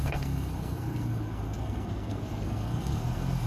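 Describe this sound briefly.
A car engine running at low revs.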